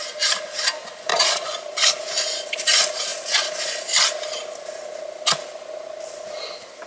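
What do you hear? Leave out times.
Shovel blade scraping and chopping at packed snow and ice around the base of a pole set in a hole in lake ice.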